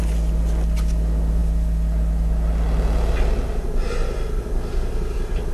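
A steady low hum, with a man breathing over it and an audible breath out about three and a half seconds in.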